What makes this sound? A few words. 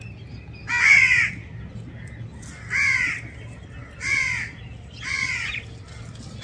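crow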